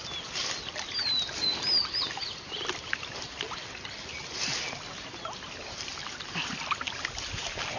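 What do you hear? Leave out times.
Lake water sloshing, splashing and trickling as a bamboo-framed hand net is pushed and lifted through shallow water, with scattered small splashes and drips.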